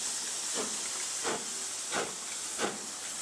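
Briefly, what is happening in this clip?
LMS Princess Coronation class steam locomotive 6233 Duchess of Sutherland pulling away under steam: a steady hiss of steam under the exhaust beats from its chimney.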